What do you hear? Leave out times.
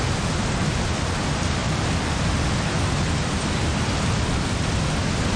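Heavy rain falling steadily: a dense, unbroken hiss with plenty of low-end weight and no separate drops or thunderclaps standing out.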